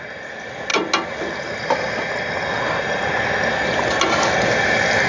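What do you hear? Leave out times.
Battered catfish fillets sizzling in hot peanut oil, about 350 degrees, in a deep fryer pot; the sizzle starts faint and grows steadily louder.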